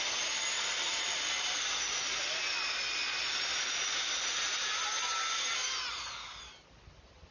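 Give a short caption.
Corded circular saw cutting through a tree limb.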